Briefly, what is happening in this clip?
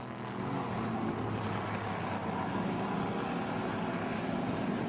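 A pack of hobby-class stock cars racing, their engines running hard together in a continuous drone. The pitch keeps sweeping up and down as cars accelerate and pass.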